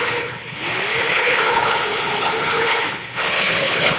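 FPV quadcopter's brushless motors and propellers whining in a low test hover, the pitch wavering up and down with the throttle. The sound drops away briefly twice, about half a second in and again near three seconds.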